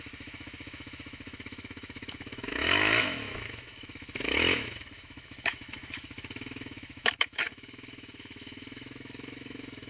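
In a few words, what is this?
ATV engine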